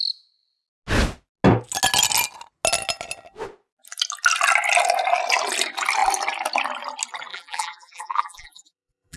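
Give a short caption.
Iced-coffee drink-making sounds into a drinking glass.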